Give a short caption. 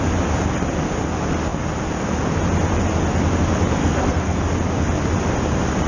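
Small-block Chevrolet V8 of a NASCAR stock car running at full throttle, held at about 5000 rpm on the rev limiter. The engine is mixed with heavy wind rushing over the microphone.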